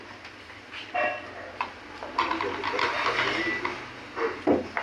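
Handling noises of a plastic hand-pull chopper and a plate on a table: scattered light clicks and knocks of the plastic bowl, lid and plate, with one louder knock near the end.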